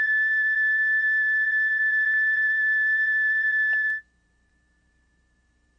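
Steady high-pitched line-up tone at the head of a broadcast videotape, played over the identification slate. It cuts off suddenly a little over three and a half seconds in, leaving near silence.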